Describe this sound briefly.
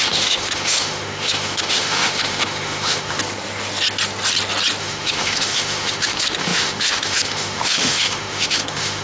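Three-week-old puppies squeaking and whimpering in short, high, irregular cries as they move about together, with a steady low hum underneath.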